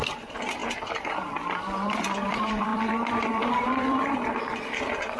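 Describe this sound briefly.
Lectric XP e-bike's hub motor whining.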